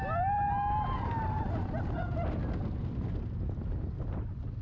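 Rushing wind on the microphone and the rumble of a roller coaster train running along its track, with a rider's long scream in the first second or so.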